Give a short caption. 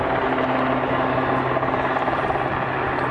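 Strong wind buffeting the camera's microphone, a loud, steady rushing noise.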